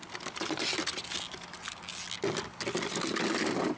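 Plastic toy train engine and tender clicking and clattering as they are handled and coupled on a tabletop: a few sharp clicks in the first second, then a longer run of clatter near the end.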